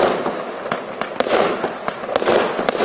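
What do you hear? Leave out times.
100-shot consumer fireworks cake (Traffic Block) firing shot after shot, a steady run of sharp bangs and bursts.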